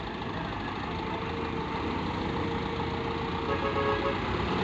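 Dump truck diesel engines running steadily, with a vehicle horn sounding, loudest in a brief toot about four seconds in.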